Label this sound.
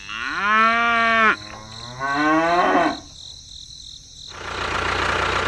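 cow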